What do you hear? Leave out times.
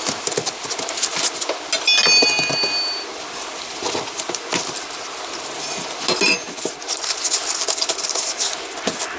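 Gloved hands handling pizza dough on a floured metal baking tray: soft taps, rustles and light knocks against the tray.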